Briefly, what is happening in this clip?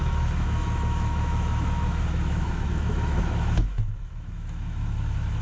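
Tractor diesel engine idling steadily, heard from inside the cab.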